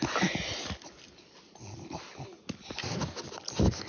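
A pug making short, scattered breathy noises close to the microphone during rough play, with a thump near the end as the dog bumps into the phone.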